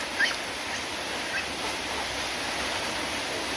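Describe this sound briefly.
Steady rain hiss, with a handful of short, high-pitched calls from a flock of chickens and Muscovy ducks feeding on rice grain.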